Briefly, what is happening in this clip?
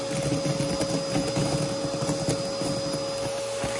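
Aeroswift vacuum cleaner running with a steady motor whine while it sucks up dry crunchy debris, which crackles and ticks in scattered clicks.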